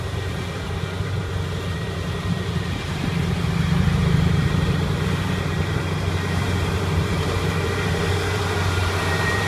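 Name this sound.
combine harvester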